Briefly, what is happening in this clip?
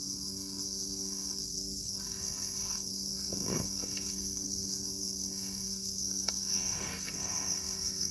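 A steady, high-pitched chorus of insects buzzing in the mangroves, over a faint low hum.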